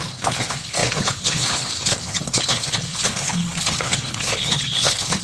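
Single-cylinder diesel pump-set engine running, driving a centrifugal water pump, with a steady rhythmic knocking beat over a hiss.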